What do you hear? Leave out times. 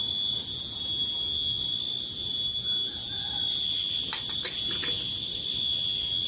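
Steady high-pitched insect buzzing, a continuous chorus that never breaks.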